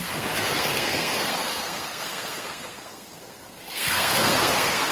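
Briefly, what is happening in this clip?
Small Mediterranean Sea waves breaking and washing up a coarse-sand beach strewn with pebbles.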